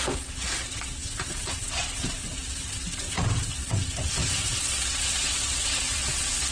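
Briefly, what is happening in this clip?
Chopped vegetables and spinach sizzling in oil in a nonstick frying pan, with wooden chopsticks clicking and scraping against the pan as they are stirred.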